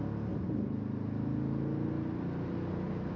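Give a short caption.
Walkinshaw-tuned LS3 6.2-litre V8 with Walkinshaw headers and exhaust, heard from inside the cabin under hard acceleration, its revs climbing again and again as it pulls through the gears.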